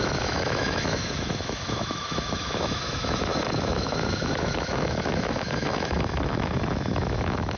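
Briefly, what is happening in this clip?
Honda CB250R single-cylinder motorcycle riding in traffic.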